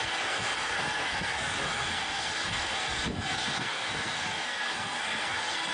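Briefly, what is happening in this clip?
Steam locomotives LNWR coal tank 0-6-2T No. 1054 and Midland Railway 4F 0-6-0 No. 43924 letting off steam in a loud, steady hiss, with no exhaust beat.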